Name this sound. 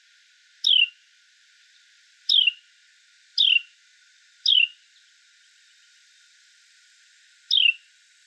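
bird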